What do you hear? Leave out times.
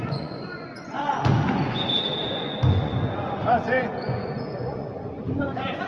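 Basketball game play on a wooden court.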